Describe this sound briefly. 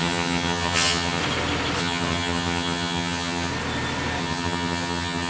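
Crane lorry's engine running steadily.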